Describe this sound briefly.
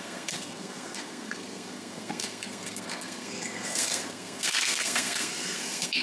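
Kitchen knife slicing through a sheet of puff pastry on the counter.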